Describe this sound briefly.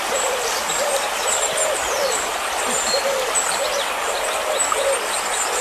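Forest stream running steadily, with short high bird chirps throughout.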